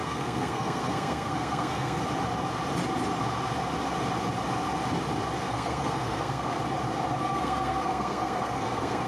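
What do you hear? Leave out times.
Düwag ex-Hannover light-rail tram running along street track at about 30 km/h, heard from the driver's cab: steady rolling noise with a steady whine.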